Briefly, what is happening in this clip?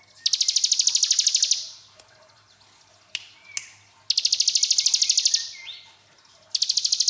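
Brown prinia (ciblek gunung) singing its machine-gun 'ngebren' trill.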